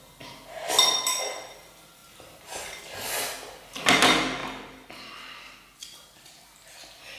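Eating instant noodles from a ceramic bowl: a metal spoon and chopsticks clink against the bowl, with a brief ringing clink about a second in. Several louder eating sounds come in between, the loudest about four seconds in.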